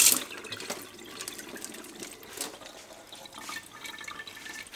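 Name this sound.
water tap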